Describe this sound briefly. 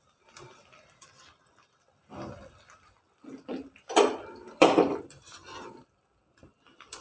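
Breadcrumbed chicken pieces deep-frying in hot oil while a wire spider skimmer is stirred through them.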